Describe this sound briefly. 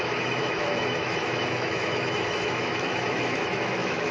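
Centre lathe running steadily, the chuck spinning a metal bar while the tool cuts a curved groove into it, taking the diameter down toward 15 mm.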